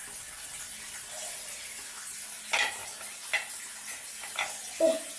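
Small objects handled at a bathroom sink as toothpaste is put on a toothbrush: three sharp clicks about a second apart in the second half, then a short falling squeak.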